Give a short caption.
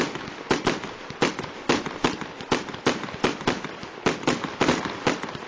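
Aerial fireworks going off.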